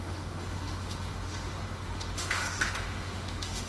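Steady low hum with short faint high chirps, and a brief rustle about two and a half seconds in.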